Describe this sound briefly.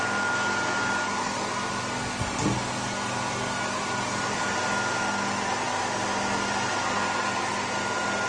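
Handheld hair dryer running steadily, its airflow rushing with a thin steady whine, blowing through a kitchen colander used as a curl diffuser.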